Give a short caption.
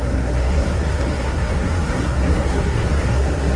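Diesel engine of a KSRTC Sarige bus running on the road, heard from inside, a low hum with a whine that climbs in pitch as the bus gathers speed.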